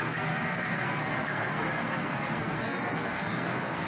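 Street traffic: vehicles driving through an intersection, a steady wash of engine and tyre noise.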